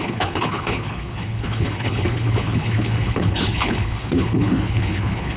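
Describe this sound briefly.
Small cardboard product boxes knocking and sliding against each other and onto the wooden floor, with a large cardboard carton being handled.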